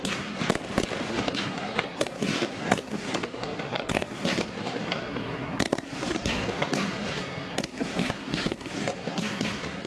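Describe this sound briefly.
Aerial fireworks fired in quick succession.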